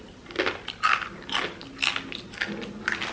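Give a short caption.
Crunchy corn crackers being bitten and chewed.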